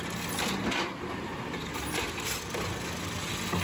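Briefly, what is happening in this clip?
Natural-gas-powered Peterbilt automated side-loader garbage truck running steadily.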